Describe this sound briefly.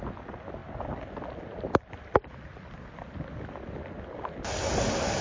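Hurricane-force wind buffeting the microphone in gusts.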